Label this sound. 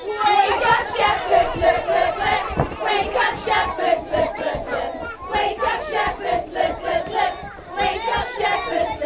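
children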